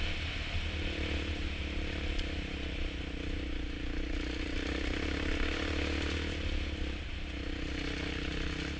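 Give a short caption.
Off-road motorcycle engine running as it is ridden along a rough dirt track, the throttle opening and closing.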